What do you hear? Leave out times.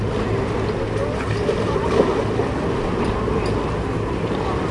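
Steady wind and surf washing at the shoreline, with a low steady hum from the departing cruise ship Harmony of the Seas.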